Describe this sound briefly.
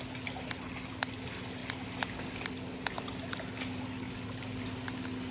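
Steady low motor hum with scattered light clicks and ticks.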